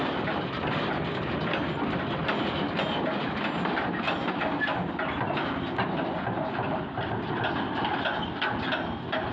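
Swaraj 744 XT tractor's three-cylinder diesel engine running steadily while it tows an empty steel trolley, with a constant clatter and rattle of loose metal.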